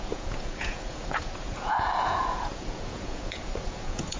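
Close-miked eating sounds: a short slurp of spaghetti about two seconds in, among scattered small wet mouth clicks and light utensil clicks.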